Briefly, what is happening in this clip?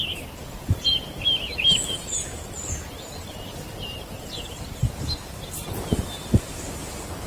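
Birds chirping and singing outdoors at dusk, many short calls overlapping, over an irregular low rumble.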